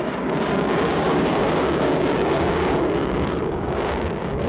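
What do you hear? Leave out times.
The CF-18 Hornet's twin General Electric F404 turbofans are loud and continuous as the jet climbs and passes.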